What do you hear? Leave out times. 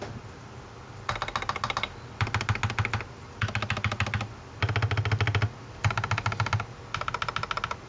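Typing in short quick bursts on a modded Redragon Kumara mechanical keyboard with lubed Akko Matcha Green switches, tape and foam mods and Akko ASA keycaps: runs of rapid key clacks broken by brief pauses.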